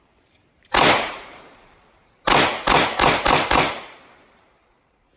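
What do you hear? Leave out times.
Pistol shots.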